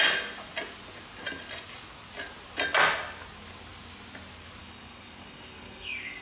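Thin stamped-steel clutch plates and friction discs of a six-disc wet clutch clanking against each other and the clutch hub as they are stacked into the pack: two sharp metallic clanks about three seconds apart, with lighter clinks between.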